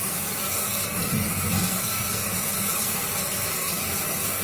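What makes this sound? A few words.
faucet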